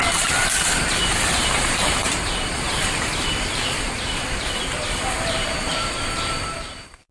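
Footsteps and leaf rustling as a person walks off through forest undergrowth. This gives way to forest ambience with a rapid repeated chirping call, about three chirps a second. The sound drops out briefly just before the end.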